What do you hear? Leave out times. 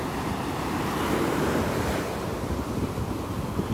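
Gulf of Mexico surf breaking and washing up the beach, with wind buffeting the microphone.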